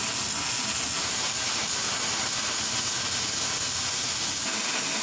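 Electric welding arc hissing steadily as steel bracing is welded.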